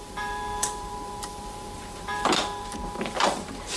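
A few short sharp clicks and knocks in a small room, over a faint steady tone that comes and goes twice. Near the end comes a door latch and a door opening.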